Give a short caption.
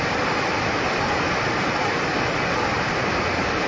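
A wide waterfall pouring over broad rock ledges: a steady, even rush of water.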